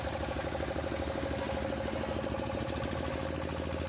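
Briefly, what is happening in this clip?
Bharat 10 hp single-cylinder, water-cooled stationary diesel engine running steadily.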